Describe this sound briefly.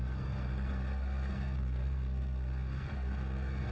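Jeepney's diesel engine running as the jeepney drives, heard from the front passenger seat as a loud, low, steady drone with road noise. Its pitch rises and falls a few times as it speeds up and slows down.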